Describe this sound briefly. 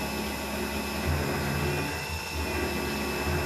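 Mikini 1610L CNC mill boring holes in 6061-T6 aluminium with a 3/16-inch flat end mill spinning at 4500 RPM under coolant spray.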